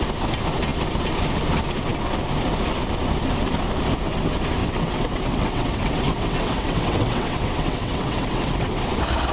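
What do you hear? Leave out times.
Svedala mobile rock crushing plant running: a dense, steady clatter and rumble from the crusher, screen and conveyors carrying broken rock.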